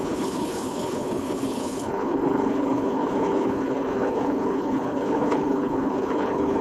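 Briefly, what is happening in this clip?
Motor-driven grinding wheel running with a steady hum while a planer blade is held against it and sharpened, the grinding giving a hissing scrape.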